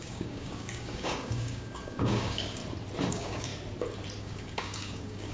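Eating by hand. There is soft wet smacking and squishing of fingers in rice and curry on steel plates, with chewing and finger-licking. A few small clicks and a louder smack come about two seconds in, over a low steady hum.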